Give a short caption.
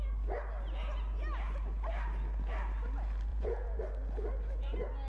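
Three-month-old border collie puppy barking and yipping again and again in short, pitch-bending calls, over a steady low rumble.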